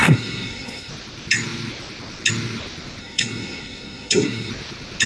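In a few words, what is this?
guitar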